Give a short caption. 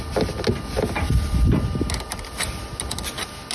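Open-end wrench working a car battery terminal nut in short strokes: scattered small metal clicks and scrapes with a few dull knocks.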